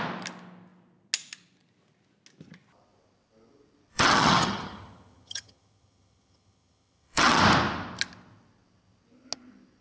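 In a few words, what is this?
revolver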